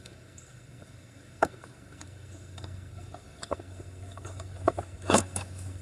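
A small bar clamp being released and lifted off a stack of cherry wood boards, with a few light clicks and knocks of the clamp and wood, the loudest a little after four and a half seconds in, over a faint low hum.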